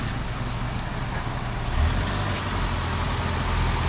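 A motor vehicle running with a steady low rumble, and a single thump about two seconds in.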